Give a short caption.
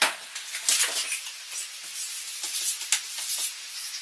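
Bristle paintbrush scrubbing stain onto a rough-sawn wooden frame: irregular scratchy strokes with sharp clicks and taps scattered through.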